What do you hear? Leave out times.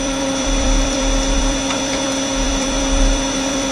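Steady electrical hum and buzz from an amplifier test bench, with several steady pitched tones, over a low throb that pulses on and off unevenly. A few faint clicks.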